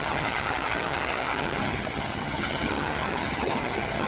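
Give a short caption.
Small waves washing softly onto a shallow sandy shore of clear, calm sea.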